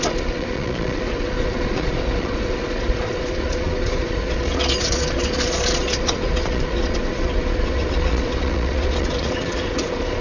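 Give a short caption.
Pizza being sliced with a pizza cutter.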